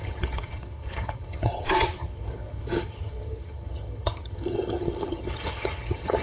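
Metal spoon clinking against a ceramic soup bowl a few times, the sharpest clink about two seconds in.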